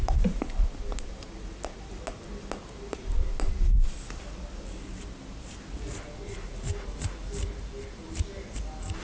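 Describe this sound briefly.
Close-miked ASMR hand sounds: irregular sharp clicks and ticks.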